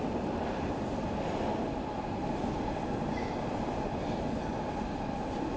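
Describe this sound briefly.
Hamburg S-Bahn class 474 electric train arriving at an underground platform.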